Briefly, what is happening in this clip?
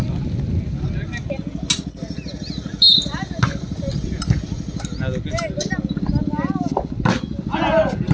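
Players and spectators shouting over an outdoor volleyball rally, with several sharp slaps of hands striking the ball.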